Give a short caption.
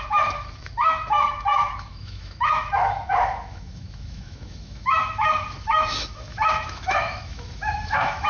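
Small puppy yelping and crying in repeated clusters of short, high-pitched yelps, in distress as it is held down.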